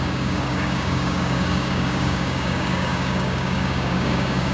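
Diesel engines of heavy demolition machinery, hydraulic excavators and a skid-steer loader, running steadily with a constant low drone.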